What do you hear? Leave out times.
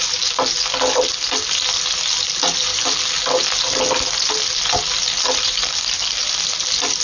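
Chopped onion sizzling in hot oil in a frying pan, with irregular scrapes and taps of a slotted metal spatula stirring it against the pan.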